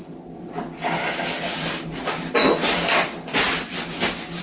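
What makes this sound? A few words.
handling noise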